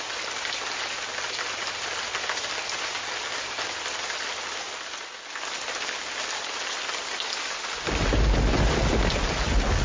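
Steady hiss of falling water; about eight seconds in, a heavier, deeper rumbling rush sets in and stays.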